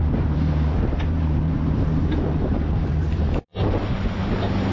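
Outboard motor on a small fishing tender running steadily under way, with wind and water rushing past. The sound drops out for a split second about three and a half seconds in.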